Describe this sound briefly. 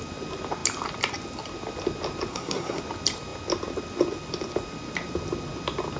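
Close-miked mouth chewing a soft ripe honey banana, with many small wet smacks and clicks of the lips and tongue.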